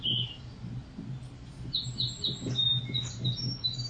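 Bristles of a cat self-groomer arch rustling softly as a cat rubs its face along them, over a steady low hum. From about halfway, a small bird gives a quick run of short, high chirps.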